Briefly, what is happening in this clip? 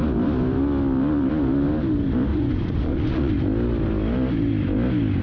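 Motocross bike engine heard onboard, revving up and falling back over and over as the rider works the throttle.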